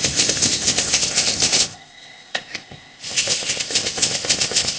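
Vintage horizontal twin-cylinder model steam engine running, giving a rapid, even ticking beat. The beat cuts out for about a second around two seconds in, then resumes.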